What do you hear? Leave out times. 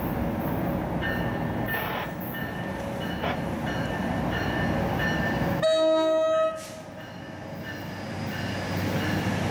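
New Jersey Transit double-deck passenger train approaching and running past at speed.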